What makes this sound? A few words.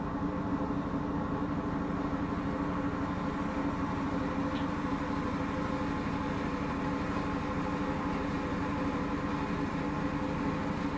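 machine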